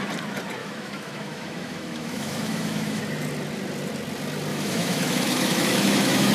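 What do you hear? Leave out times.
Toyota 6FGU35 8000 lb forklift engine running as the truck drives around, rising and easing off in several long swells.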